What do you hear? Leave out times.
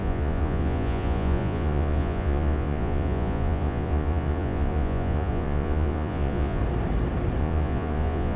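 Steady wind on the microphone over a low, constant machinery hum with a faint steady tone, typical of a ship's deck.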